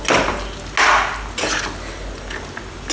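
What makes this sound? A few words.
spoon stirring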